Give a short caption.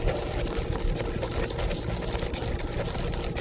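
Wire whisk stirring thick pumpkin cake batter in a mixing bowl, with soft, irregular wet clicks and scrapes against the bowl.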